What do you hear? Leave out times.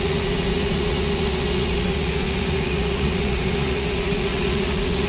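Cobbler's finishing machine running with a steady hum, its spinning scouring wheel sanding the edge of a red Dainite rubber sole held against it.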